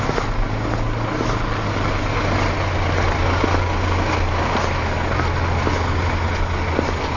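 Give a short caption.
Motor-vehicle traffic noise.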